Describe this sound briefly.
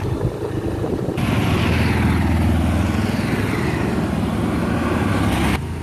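Engine and wind noise from a motorbike being ridden, broken by edit cuts.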